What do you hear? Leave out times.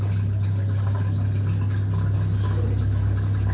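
Steady low hum under a faint hiss of room noise.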